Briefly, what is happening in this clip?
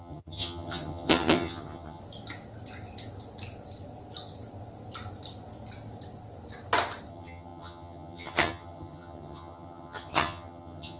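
Spoon paddles of a rubber-band-powered bottle boat splashing water in a small plastic tub: light drips and splashes.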